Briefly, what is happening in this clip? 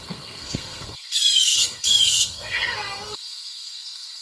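Wildlife ambience: a steady high-pitched insect drone, with bird chirps and a few short falling animal calls.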